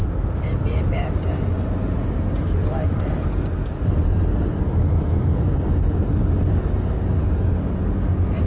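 Steady road and engine noise inside a car cabin at highway speed, a low rumble that gets a little louder about halfway through.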